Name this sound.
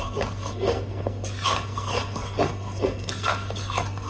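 ice chewing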